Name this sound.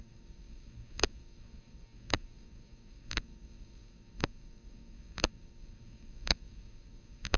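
ticking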